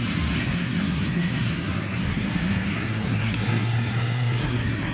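Steady low drone of a diesel locomotive engine on an approaching train, its pitch shifting slowly lower partway through.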